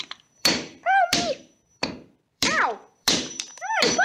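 A hammer strikes small pieces of wood on a concrete floor in about six sharp whacks, roughly two-thirds of a second apart. Between the strikes there are wordless, sliding vocal sounds.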